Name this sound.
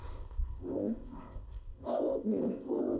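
pig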